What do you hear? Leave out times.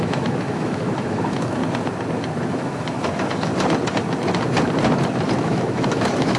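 Safari vehicle driving over a rough dirt track: a steady loud rumble with many small knocks and rattles scattered through it.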